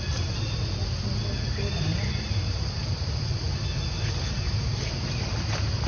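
Steady high-pitched drone of an insect chorus, over a constant low rumble of outdoor background noise.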